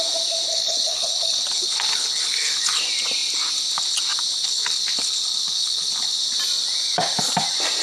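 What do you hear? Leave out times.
Steady high-pitched chorus of insects droning without a break.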